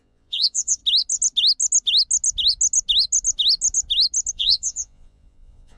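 Cinereous tit (gelatik batu) singing, starting about half a second in. It repeats a short whistled phrase, a rising note followed by higher notes, about twice a second, some nine times over four seconds, then stops.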